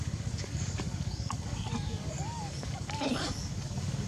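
A short, harsh animal call a little after three seconds in, the loudest sound, over a steady low outdoor rumble. A few faint squeaky calls come just before it.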